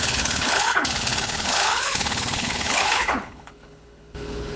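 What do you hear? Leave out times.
Pneumatic impact wrench hammering the truck's lug nuts loose, which were torqued to 115 ft-lb, with several rising whines as each nut breaks free and spins off. After a short pause, a steadier, quieter motor hum follows.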